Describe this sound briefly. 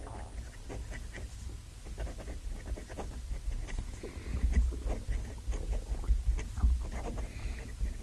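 Fountain pen writing on paper, faint and uneven scratching strokes of a Retro 51 Tornado's 1.1 stub JoWo nib forming a line of handwriting, with soft low bumps from the hand and notebook. The nib is stiff and very scratchy, with a lot of feedback.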